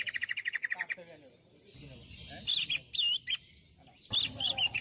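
Greater green leafbird (cucak ijo) singing: a fast trill of falling notes, a short pause, then loud sweeping whistles, and near the end more whistles running into another falling trill. A 'pancingan' recording, played to prompt a caged cucak ijo to sing.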